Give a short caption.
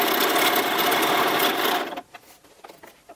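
Bernina 570 QE computerised sewing machine stitching through fabric along a zip with its zipper foot.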